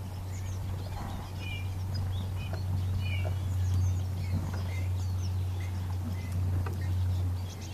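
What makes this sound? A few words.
songbird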